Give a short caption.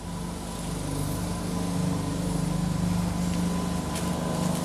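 Cordless drill running steadily, spinning a steering-motor armature clamped in its chuck.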